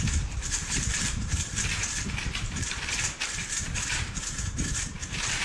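A 3x3 speedcube being turned very fast during a timed solve: a rapid, continuous run of plastic clacks and clicks, with a louder thump near the end as the clicking stops.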